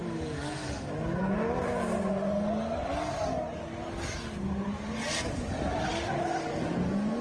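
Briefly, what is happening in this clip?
A drift car's engine revving up and down over and over as the throttle is worked through the slide, with tyres squealing and skidding on the tarmac.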